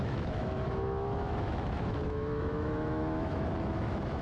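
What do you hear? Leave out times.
The 1000 cc motorcycle engine of a Pacemaker K7 bike-engined racing car driven hard, with rushing wind and road noise in the open cockpit.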